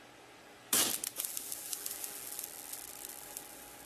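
A sudden loud bang or crash about a second in, followed by about a second of scattered crackles and clicks, over a faint steady hum.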